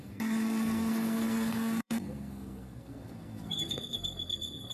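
Road traffic noise. A loud steady tone with a rushing noise lasts about a second and a half and cuts off suddenly, and a thin high-pitched whine with light ticks comes in near the end.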